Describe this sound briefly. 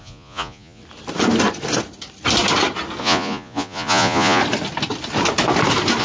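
Repeated clattering and rustling as a heap of junked white plastic, boards and corrugated metal sheets is pulled apart by hand.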